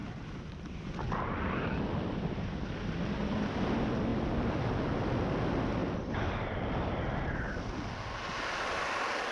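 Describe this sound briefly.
Wind buffeting the camera microphone while descending a groomed ski run, mixed with the scrape of edges sliding over packed snow.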